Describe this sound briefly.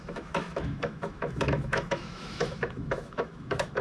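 Screwdriver turning plastic screws into the plastic case of a Synology DS220J NAS: a run of small irregular clicks and light scrapes.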